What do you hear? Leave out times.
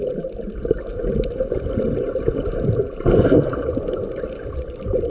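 Muffled, churning water noise as heard by a camera held underwater, rising and falling irregularly, with a few brief clicks.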